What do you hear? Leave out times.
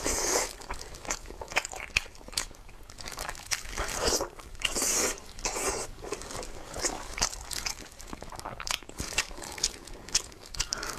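Close-miked eating of braised pork hock: bites and chewing as the meat is pulled and gnawed off the bone.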